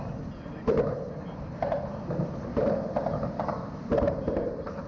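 Small waves slapping against the hull of a fiberglass bass boat, a hollow knock about once a second.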